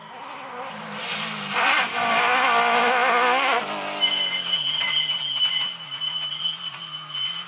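Off-road rally buggy's engine revving hard as it drives past close by, loudest between about one and a half and three and a half seconds in, then cut off sharply. After the cut, a quieter engine drones from a car further off, with a steady high whine.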